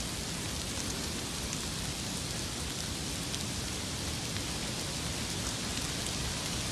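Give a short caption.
Freezing rain falling steadily on iced-over grass and fallen leaves: an even hiss of fine pattering ticks.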